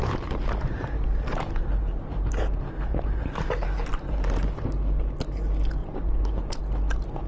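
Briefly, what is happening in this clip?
Close-up mouth sounds of fresh dark sweet cherries being bitten and chewed: many short wet bites and clicks in an irregular run, over a steady low hum.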